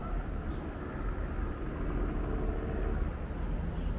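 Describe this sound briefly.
Steady low rumble of distant engine noise, with a few faint humming tones in it.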